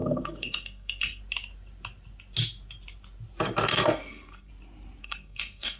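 Clicks and knocks of hard plastic Rimowa suitcase-wheel parts being handled and fitted together on a desk, with a louder scraping click about three and a half seconds in.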